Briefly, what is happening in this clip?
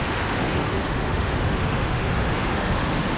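Ocean surf breaking and washing up the beach, with wind buffeting the microphone and making a steady, loud rushing.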